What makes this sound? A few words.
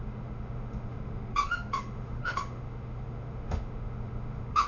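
squeaky toy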